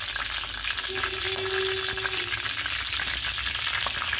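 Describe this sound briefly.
Cumin seeds and bay leaves sizzling steadily in hot oil in a kadai.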